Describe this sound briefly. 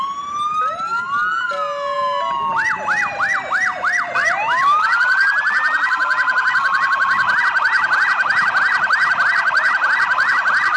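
Several police car sirens sounding at once. Slow rising and falling wails open.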